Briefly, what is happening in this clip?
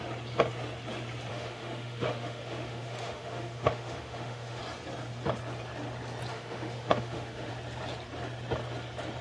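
ecozy countertop mini dishwasher running a wash cycle: its pump motor hums steadily while water sprays inside.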